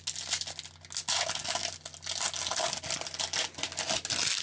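Foil wrapper of an Upper Deck hockey card pack being torn open and crinkled as the cards are slid out: a string of crackling rustles, loudest near the end.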